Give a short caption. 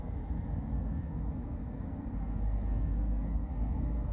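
Road and engine noise heard inside a moving car's cabin: a steady low rumble, with a few brief swells of hiss as other vehicles go by.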